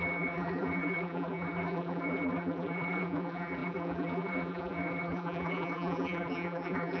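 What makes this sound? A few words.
reversing alarm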